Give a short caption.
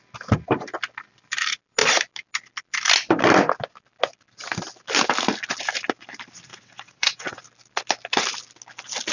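Shrink-wrap being torn off a sealed SPx hockey card box and the cardboard box opened and handled.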